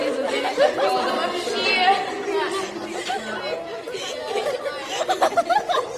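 A group of children's voices chattering over one another, with no single clear speaker.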